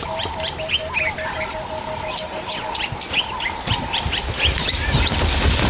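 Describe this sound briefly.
Small birds chirping in the bush.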